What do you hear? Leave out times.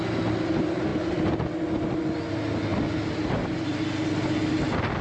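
Honda CB500X parallel-twin engine running steadily under a steady rush of noise as the motorcycle is ridden.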